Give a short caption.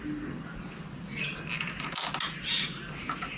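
Hand tools and bolts being handled during reassembly of a motorcycle footpeg mounting plate: light taps and clinks.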